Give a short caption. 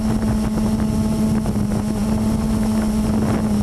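Blade 350 QX quadcopter's brushless motors and propellers buzzing in flight, the pitch dropping and rising several times. Heard from the GoPro on board.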